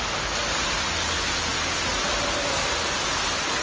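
Floodwater rushing across the floor and pouring down through the ceiling: a steady, unbroken rush of water.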